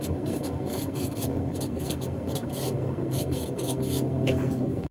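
Dry-erase marker writing on a tabletop dry-erase pad: a faint run of short, scratchy strokes as a word is written.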